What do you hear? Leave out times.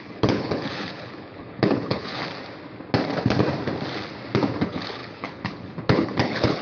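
Many fireworks going off at once.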